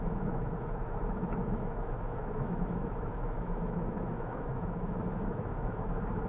Bonaforth, Grabeland, Deutschland - BonaforthFence160718
2 piezo discs attached on wires of a fence. Blades of grass moved by the wind touching the wires, vibrations and something which sounds like the call of an animal. Recorded on a SoundDevices 702 with the use of HOSA MIT-129 transformers. #WLD2016
Hann. Münden, Germany